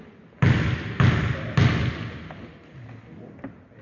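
A basketball bounced three times on a hardwood gym floor, about half a second apart, each bounce echoing through the gym: a player dribbling at the free-throw line before shooting.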